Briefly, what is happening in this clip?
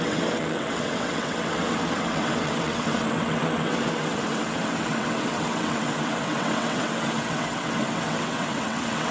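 Twin Walter M601E turboprop engines of a Let L-410 UVP-E running loud and steady as the aircraft taxis, the turbines and five-blade propellers giving a continuous rushing drone.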